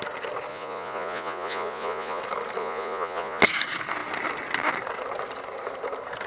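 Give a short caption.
A Lego train running on plastic track, heard close up from on board: its motor and wheels make a steady rattle.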